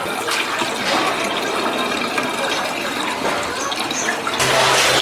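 Liquid being poured and trickling into plastic containers, through a funnel into a plastic bottle. A louder rush of noise comes in about four and a half seconds in.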